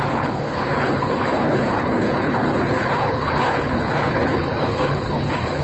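Handheld butane canister torch burning steadily, its flame heating the end of a PVC sanitary pipe to soften it.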